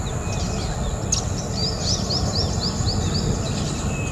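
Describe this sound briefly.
Birds chirping over and over in short, high calls, many close together, over a steady low background rumble.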